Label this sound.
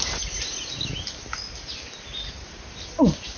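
animal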